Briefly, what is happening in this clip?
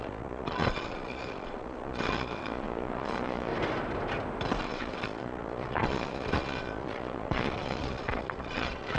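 A run of irregular sharp bangs and cracks over a steady noisy background.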